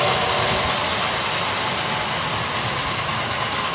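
The steam whistle of Shay #7, a geared steam locomotive, dies away within the first second, leaving a steady hiss and rumble from the locomotive standing at idle.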